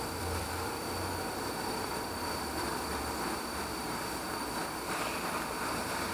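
Steady low background noise with a faint low hum: room tone, with no distinct clicks from the micrometer.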